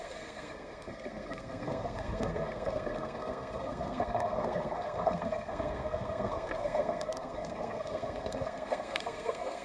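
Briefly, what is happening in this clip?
Underwater scuba breathing.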